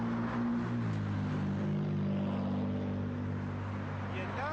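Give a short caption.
A motor vehicle's engine running steadily.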